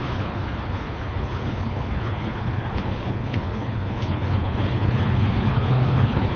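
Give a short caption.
Street traffic: a steady rumble of road vehicles.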